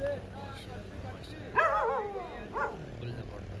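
Dogs whining and yelping: a short wavering cry about two seconds in and a briefer one near three seconds.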